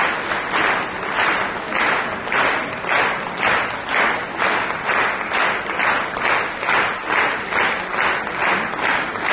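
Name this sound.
audience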